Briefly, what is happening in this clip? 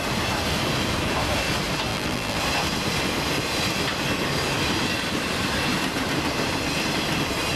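Freight train of flat cars rolling past close by: a loud, steady rush of wheels on rail with clattering over the joints.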